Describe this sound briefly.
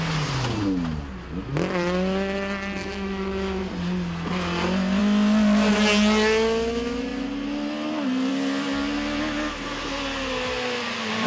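Citroen C2 hillclimb car's naturally aspirated 1.6-litre inline-four revving hard. The pitch climbs and drops again and again with gear changes and braking for corners.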